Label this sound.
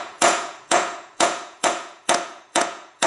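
hammer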